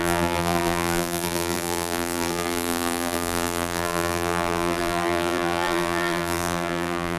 Ναυάρχου Παναιτίου, Τήνος, Ελλάδα - Soundscape consinisting of church bells and horns at the end of the Holy Procession of St. Pelagia.
Anniversary of the Vision of Saint Pelagia.
At the end of the Holy Procession boats and buses using their horns at the same time with the church bells to participate in the celebration. Also, you can listen some children playing near the recording, a game with lids of refreshments
This is a Recording made by the soundscape team of EKPA university for KINONO Tinos Art Gathering.
Recording Equipment:Zoom Q2HD
Tinos, Greece, 23 July 2018